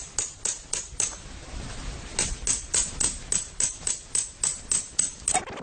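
Tent peg being hammered into the ground, sharp metallic strikes about four a second. A short run of strikes stops about a second in, and after a brief pause a longer run of about a dozen strikes ends near the end.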